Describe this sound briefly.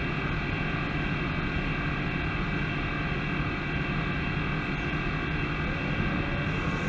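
Ultrasonic cleaning tank with circulating water running: a steady hum and hiss with several fixed tones.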